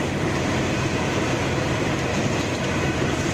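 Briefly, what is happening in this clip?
Steady running noise of a bottled-water production line: conveyor carrying plastic bottles and the rotary filling and capping machinery working.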